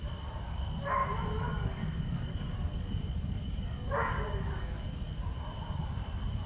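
Wind buffeting the microphone in a steady low rumble, over a thin steady insect drone. A dog barks twice, about half a second in and about three and a half seconds in, and there is a sharp click near the end.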